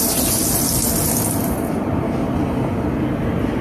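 Water pouring from a plastic jug into the metal chamber of a top-loading autoclave: a steady pour that softens after about two seconds. This is the autoclave being filled with water before a sterilisation run.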